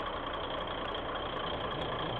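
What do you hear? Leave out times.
Underfloor diesel engine of a KiHa 200-series railcar idling steadily, heard close up beneath the car.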